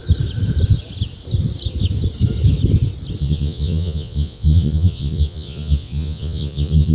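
Small birds chirping many times over, with an irregular low rumble that swells and fades underneath, loudest near the end.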